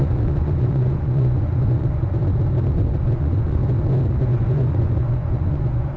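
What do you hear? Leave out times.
A steady low rumbling noise with a faint, thin high whine above it, unchanged throughout.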